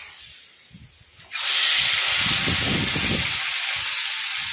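Spice-rubbed fish frying in hot oil in a kadai: a faint hiss that jumps suddenly to a loud, steady sizzle about one and a half seconds in, with irregular crackling underneath.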